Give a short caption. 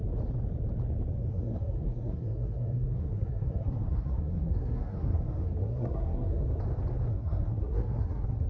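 Steady wind noise on the microphone of a camera riding on a moving motorcycle, over a low, even rumble from the bike and road.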